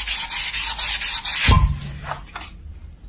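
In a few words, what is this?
hand sanding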